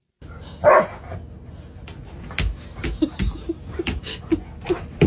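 A dog barks once, loudly, about half a second in, followed by a string of short, soft vocal sounds and light knocks.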